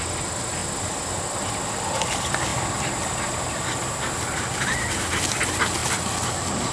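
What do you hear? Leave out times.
Bird dog chasing a flushed bird through grass.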